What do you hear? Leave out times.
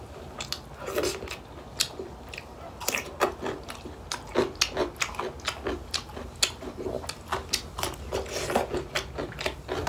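A person chewing and biting into pork and rice eaten by hand, close to the microphone: many short mouth clicks and smacks.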